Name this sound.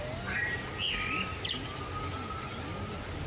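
chachalaca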